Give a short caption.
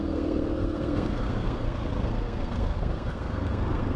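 Adventure motorcycle's engine heard on board while riding a dirt trail, its revs rising and falling and stepping with throttle and gear changes, over wind and the clatter of the ride.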